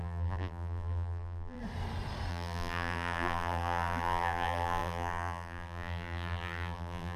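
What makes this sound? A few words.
hose water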